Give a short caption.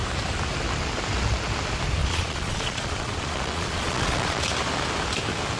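Heavy rain falling steadily.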